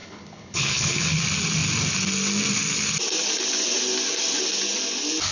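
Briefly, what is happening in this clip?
Sliced onions, chillies, curry leaves and tomatoes sizzling in hot oil in a pot, with stirring.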